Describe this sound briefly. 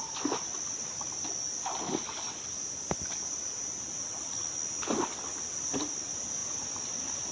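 Steady high-pitched drone of insects.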